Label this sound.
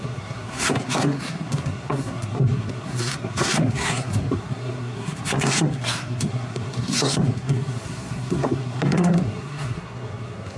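knife chopping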